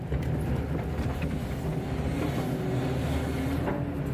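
Kato crawler excavator's diesel engine running steadily, heard from inside the cab, as the boom lowers the bucket into the mud.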